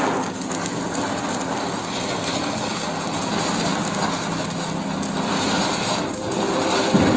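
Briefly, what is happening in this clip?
Ground firework on a tiled floor hissing as it sprays sparks.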